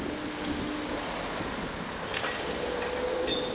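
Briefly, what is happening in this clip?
Riding a Lime electric scooter: steady wind and road rumble.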